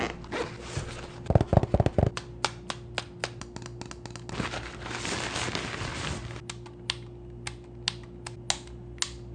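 Unboxing handling noises from a camera lens's packaging: a short rapid rasp as the soft lens pouch is opened, then white tissue wrapping crinkling as it is pulled off the lens. Near the end come a series of sharp clicks and taps as the bare lens is handled.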